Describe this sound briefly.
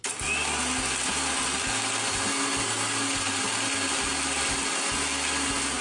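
Electric mixer grinder with a stainless-steel jar running at full speed, grinding basil leaves and cashews with oil into a pesto paste.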